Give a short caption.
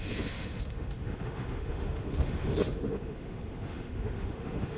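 Spinning reel being cranked while a hooked bass is reeled in, with rumbling handling noise close to the microphone.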